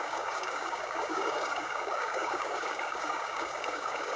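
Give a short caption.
Shallow river running steadily over rocks and stones, a continuous rush of water.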